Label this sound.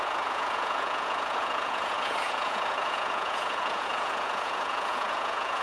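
4x4 engine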